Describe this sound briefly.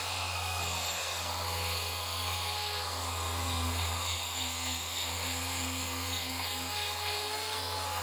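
Small-pad paint polisher running against a car panel's paint while it cuts with polishing compound.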